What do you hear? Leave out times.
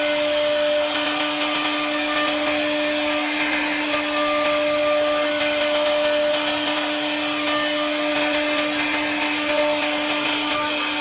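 CNC router spindle running with a steady whine while its bit carves a relief pattern into a wooden door panel, over the hiss of the cut. A higher tone comes and goes as the cutter moves.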